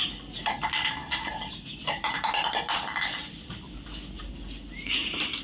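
Soft grass broom sweeping a tiled floor: scratchy strokes mixed with a scatter of short clicks and clinks.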